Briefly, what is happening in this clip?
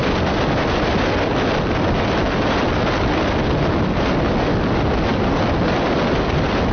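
Steady, loud rush of wind buffeting the microphone of a vehicle moving at road speed, mixed with road and engine noise.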